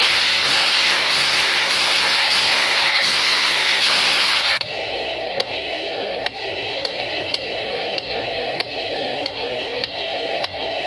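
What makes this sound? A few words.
rifle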